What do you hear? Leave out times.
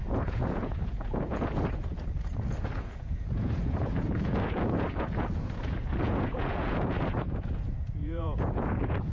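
Wind buffeting a helmet-mounted action camera's microphone as a mountain bike descends a dirt trail at speed, with tyre noise and frequent knocks and rattles from the bike over bumps.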